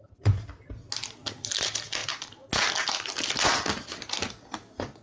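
Wrapper of a 2014 Panini Prizm World Cup trading card pack being torn open and crinkled by hand, a quick string of crackling rustles, loudest around three to four seconds in.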